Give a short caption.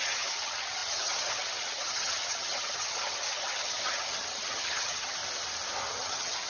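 Onion, tomato, garlic and ginger masala paste sizzling in hot oil in a kadhai as it fries.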